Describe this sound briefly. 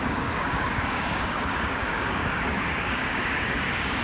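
Road traffic on a city street.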